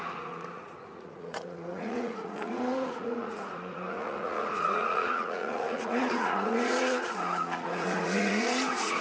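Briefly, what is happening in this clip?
Drift car's engine revving up and down over and over while its tyres squeal through the slides.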